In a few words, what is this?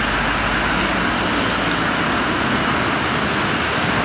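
siren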